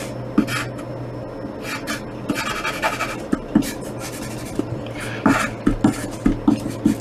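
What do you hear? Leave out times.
Wooden pencil drawing on graph paper: an irregular run of short scratching strokes and light taps of the lead on the paper.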